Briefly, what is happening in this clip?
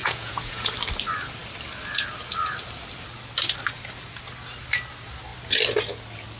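Light, scattered clicks and taps of a wire-mesh strainer as fried fish are lifted from the oil and tipped into a basket.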